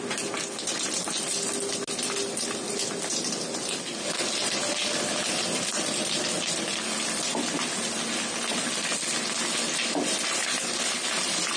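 Thin cornstarch-coated beef slices sizzling as they are dropped into hot oil in a wok, the sizzle growing louder and denser about four seconds in as the pan fills with meat.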